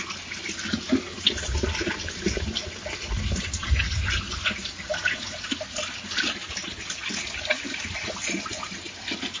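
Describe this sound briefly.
Rainwater from the roof pouring out of a PVC pipe into a plastic storage drum, splashing steadily into the water already collected in it.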